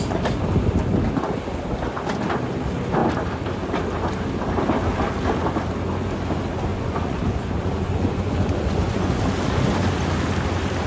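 Large Caterpillar wheel loader digging into a pile of broken rock: its diesel engine runs under load while rocks crackle and grind against the steel bucket, with many sharp knocks in the first half. The engine then pulls harder and steadier as the full bucket is lifted.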